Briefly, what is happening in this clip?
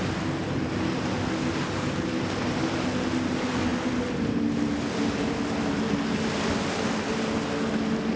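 Powerboat running at a steady speed on open water: an even engine drone under a constant rush of water and wind.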